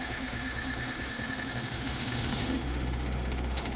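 Vz235 CoreXY 3D printer printing at very high speed and acceleration: the stepper motors buzz in a rapid, jerky flutter as the toolhead darts back and forth, over a steady low hum. About two and a half seconds in the high buzzing stops, as the toolhead halts, while the low hum goes on.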